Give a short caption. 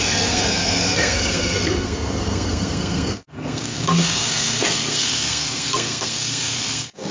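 Chopped tomatoes and onions sizzling in oil in a kadai while a steel ladle stirs them, scraping and knocking against the pan now and then. The sound breaks off briefly several times.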